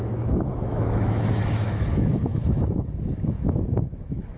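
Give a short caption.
Strong wind buffeting the microphone over the steady low hum of a running vehicle engine.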